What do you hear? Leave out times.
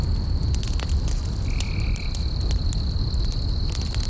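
Campfire burning with irregular sharp crackles and pops over a low rumble.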